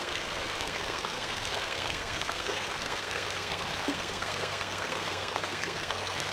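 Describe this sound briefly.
Steady rushing of a running stream, with no breaks or changes.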